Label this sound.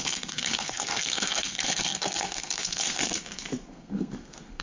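booster pack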